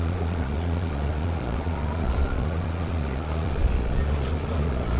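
Cabin noise inside a moving BYD K9R battery-electric bus: a steady low drone over even road noise, with a faint rising whine about two seconds in.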